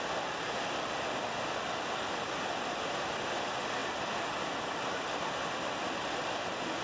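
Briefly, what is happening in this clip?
Steady, loud rush of water pumped in a thin fast sheet up the padded slope of a sheet-wave surf simulator.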